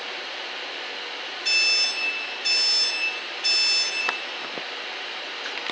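Three loud, high-pitched beeps about a second apart, each lasting under a second, over the steady noise of a Freightliner Class 70 diesel locomotive hauling container wagons. A couple of faint knocks follow.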